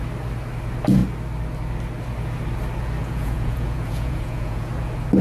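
Two short, sharp knocks about four seconds apart, the second near the end, over a faint, steady low hum of room tone.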